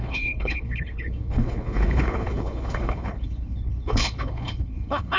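Small clicks and taps of toy tractor parts being handled and fitted, over a steady low hum, with a hissing whoosh in the middle and a sliding pitched tone that rises then falls near the end.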